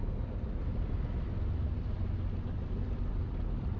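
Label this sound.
boat engine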